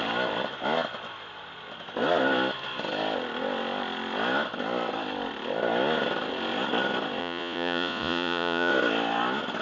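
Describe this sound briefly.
KTM enduro motorcycle engine revving up and down over and over as the bike climbs a steep, rocky trail.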